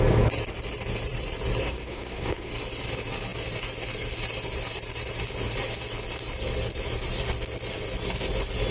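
Sasuke LCD 220S stick (MMA) welder arc burning a 3.2 mm electrode. The arc strikes about half a second in, sizzles steadily, and breaks off near the end.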